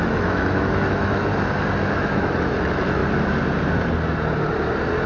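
Motorbike ridden in slow town traffic: its engine running steadily under wind and road noise.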